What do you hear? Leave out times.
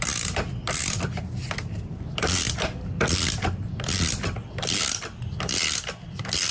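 Ratchet wrench clicking in short back-and-forth strokes, undoing the nut on a shock absorber's piston rod while a 6 mm hex holds the rod. Scattered tool clinks come first.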